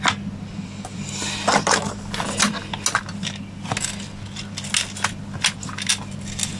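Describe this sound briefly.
Irregular small clicks, taps and rustles of small craft pieces being handled and set down on a work mat, some in quick clusters, over a steady low hum.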